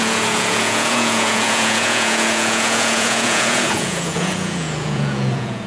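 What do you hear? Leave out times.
Turbocharged diesel pulling tractors at full throttle on a pull, two passes cut together.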